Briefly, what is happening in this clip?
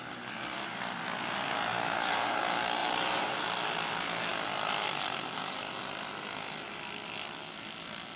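A pack of dirt-track racing karts running laps, their small engines buzzing and rising and falling in pitch.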